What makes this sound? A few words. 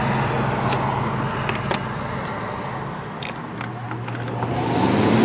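air conditioner fan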